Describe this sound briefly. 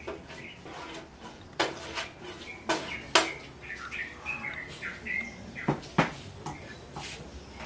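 Kitchen clatter of utensils and containers being handled and set down: scattered clicks and knocks.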